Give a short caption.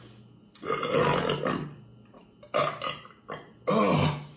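A man belching after gulping down a glass of beer.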